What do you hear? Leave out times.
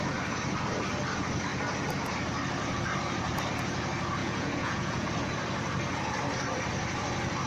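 Mustard oil expeller machine running steadily and loudly while pressing seed.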